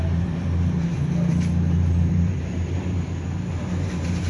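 Diesel multiple unit running past close by, its underfloor engines giving a steady low drone, with wheels clacking over rail joints about one and a half seconds in and again near the end.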